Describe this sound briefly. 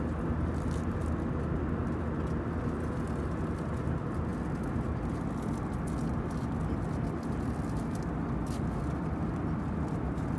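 Steady in-flight cabin noise of an Airbus A320-232, a low rumble of airflow and its IAE V2500 engines.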